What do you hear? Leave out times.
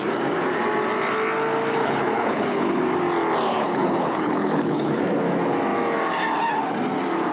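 A pack of Thunder Truck race trucks running laps on a short oval. Several engines overlap, each rising and falling in pitch as the trucks go around.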